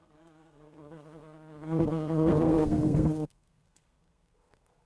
Rubikiai lake, Lithuania, bumblebee nest
some crack under the bridge. bumbkebees fly to the crack...